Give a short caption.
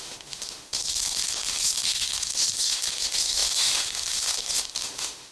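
Foil wrapper of a Pokémon card booster pack being torn open and crinkled.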